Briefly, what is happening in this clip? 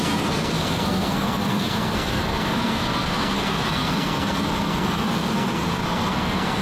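Airbus H130 helicopter running on the pad with its rotors turning: a loud, steady rush of rotor and engine noise.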